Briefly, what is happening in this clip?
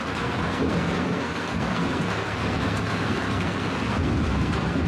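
Thunderstorm: steady rain falling.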